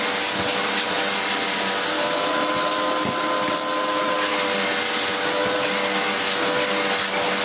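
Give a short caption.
Dyson DC04 vacuum cleaner running steadily while its brush tool is worked over a dirty fabric filter, with a steady motor whine that wavers slightly in pitch.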